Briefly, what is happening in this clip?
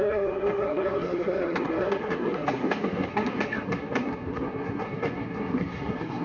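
New Hope and Ivyland Railroad steam locomotive No. 40's chime whistle sounding a chord in four blasts.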